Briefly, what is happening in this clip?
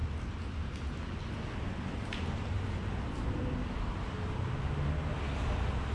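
Traffic on a rain-wet city street: passing vehicles with their tyres hissing on wet pavement, swelling and fading, over a steady low rumble.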